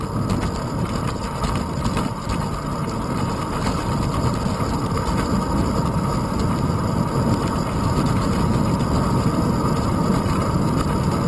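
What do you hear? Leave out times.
Steady wind and road rumble on a handlebar-mounted GoPro Hero 2 on a moving bicycle, growing louder as the ride goes on.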